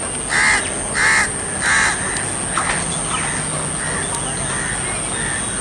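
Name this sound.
crow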